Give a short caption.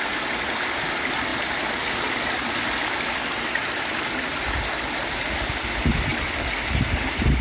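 Muddy rainwater runoff rushing over gravel and rocks during a heavy downpour, a steady, even rush of water.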